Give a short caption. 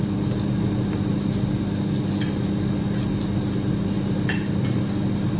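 Cutlery clinking now and then against plates while eating, a few light clicks, over a steady low hum.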